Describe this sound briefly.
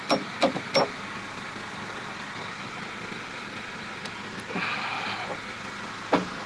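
Framing hammer driving nails by hand into wood framing.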